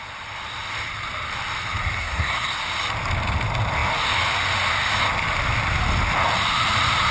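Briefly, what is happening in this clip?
Freefall wind blasting over the camera's microphone.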